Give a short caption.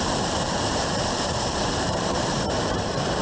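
Hot air balloon's propane burner firing in one long blast.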